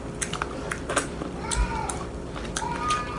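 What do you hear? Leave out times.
Crab-leg shell crackling and clicking as it is picked apart by hand.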